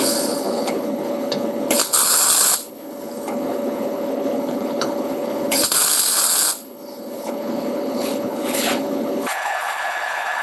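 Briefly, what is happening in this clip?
MIG welder laying short tack welds on sheet-steel body panel.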